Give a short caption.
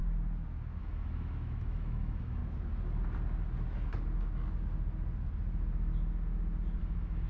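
Truck engine idling with a steady low drone, heard from inside the service body.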